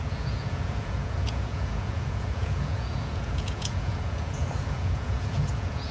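Steady low room hum, with a few faint clicks and ticks from fingers handling the small camera and its plastic wire plug.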